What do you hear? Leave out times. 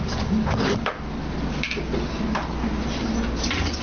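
Restaurant kitchen sounds: scattered short knocks and clinks of kitchen utensils over a steady low hum.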